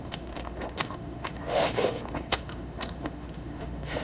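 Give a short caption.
Close-miked mouth sounds of a person biting and chewing boiled chicken leg meat torn off the bone: many short, sharp, wet clicks.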